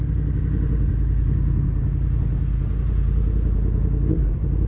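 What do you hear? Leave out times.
Yamaha MT-10's crossplane inline-four engine running at low revs as the bike rolls slowly in traffic, the note rising and falling a little, with a few sharp clicks.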